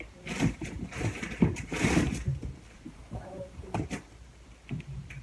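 Rummaging through a clear plastic storage bin: rustling and knocking of squishy toys and plastic being moved about, with a couple of sharp clicks about three and a half seconds in.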